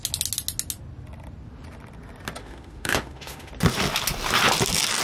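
A quick run of small clicks, then a few scattered knocks, then about four seconds in, louder scraping and rustling as hands grip and shift a large cardboard griddle box.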